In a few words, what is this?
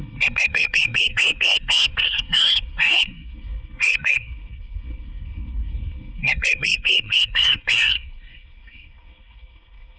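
osprey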